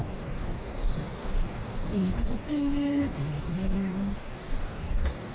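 Insects droning steadily at a high pitch, with several dull thumps of footsteps on a dirt trail and a brief wordless voice in the middle.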